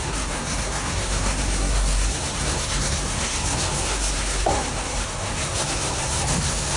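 Whiteboard eraser rubbing back and forth across a whiteboard in quick, repeated strokes, wiping off marker writing. There is one light tap about halfway through.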